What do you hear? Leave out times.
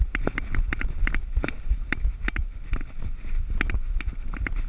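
Mountain bike descending a rough dirt trail at speed: wind buffets the chest-mounted camera's microphone with a constant low rumble, over a dense, continuous clatter of the bike rattling over rocks and roots.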